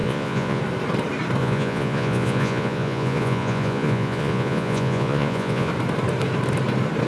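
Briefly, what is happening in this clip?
Steady low hum with an even hiss of room noise, with a few faint soft ticks now and then.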